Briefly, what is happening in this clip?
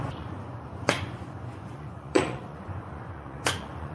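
A 60-degree wedge clipping golf balls off short grass.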